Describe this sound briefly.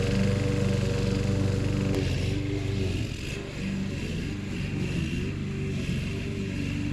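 Walk-behind gasoline lawn mower engine running steadily while cutting grass.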